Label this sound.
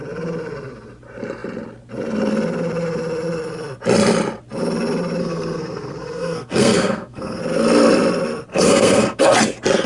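wolf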